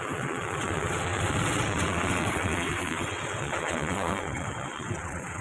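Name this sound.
road traffic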